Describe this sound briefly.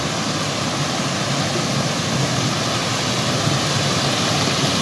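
Water pouring over a small stone weir and down a channel's steps.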